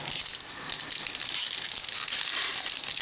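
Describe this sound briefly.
Hands shuffling and handling baseball cards and crinkling a foil card-pack wrapper.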